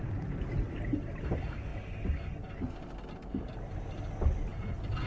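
Steady low rumble of moving water, with a few soft knocks scattered through it.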